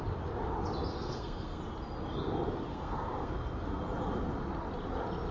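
Steady low rumbling outdoor background noise, with faint high chirps of birds about half a second in and again around the middle.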